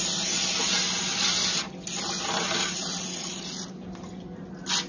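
Aerosol can of butter-flavored cooking spray hissing as it greases disposable aluminum foil loaf pans: a spray of about two seconds, a short break, a second spray of about two seconds, then a brief puff near the end.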